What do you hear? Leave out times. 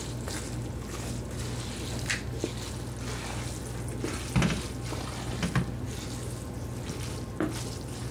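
Soft, wet stirring of japchae glass noodles, beef and vegetables in a plastic bowl, with scattered light clicks of tongs and a wooden spatula against the bowl over a steady low hum.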